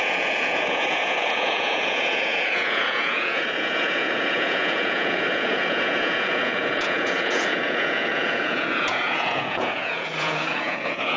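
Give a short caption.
Gas-fired soldering iron's burner hissing steadily while a zinc seam is soldered.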